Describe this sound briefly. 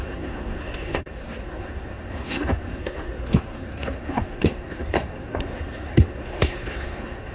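Insects buzzing steadily at a high pitch, with irregular sharp clicks scattered through, about a dozen of them.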